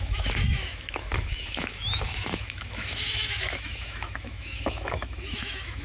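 Goats bleating, two calls about two and a half seconds in and again near the end, among scattered light knocks and scuffs.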